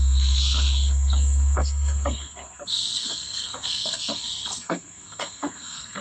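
Irregular light clicks and taps of a hand tool working on the radiator's metal fittings, over a low steady hum that cuts off about two seconds in.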